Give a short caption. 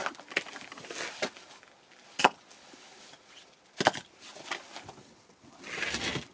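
Hammer blows on wood.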